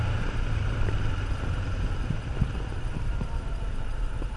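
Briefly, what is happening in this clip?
Wind rushing over the microphone at riding speed.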